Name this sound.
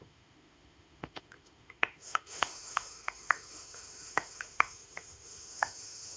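clicks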